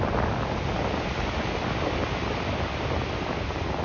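Choppy surf breaking and washing on the shore in strong wind, with wind buffeting the microphone as a steady low rumble under the wash of the waves.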